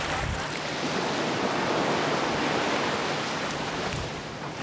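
Surf washing onto a beach: a steady rush of breaking waves that swells and eases.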